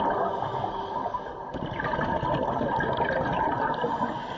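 Underwater gurgling and rushing of a scuba diver's exhaled regulator bubbles, heard through the camera housing, rising and falling unevenly.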